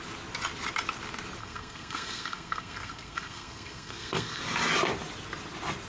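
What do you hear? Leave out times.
Hard plastic parts of a Fluke 1652 tester's case being handled and pried apart: scattered clicks, knocks and scrapes.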